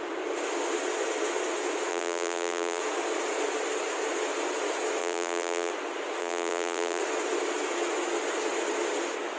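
Steady hiss with a faint steady hum, dipping briefly twice.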